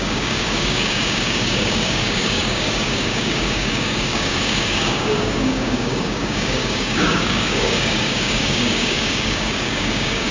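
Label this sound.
background noise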